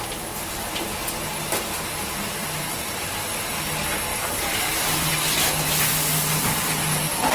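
KONE MonoSpace machine-room-less traction elevator car travelling upward, heard from inside the car: a steady low hum and ride noise that grows somewhat louder over the last few seconds. A sharp clunk comes near the end.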